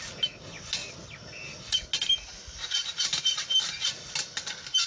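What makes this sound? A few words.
frying pan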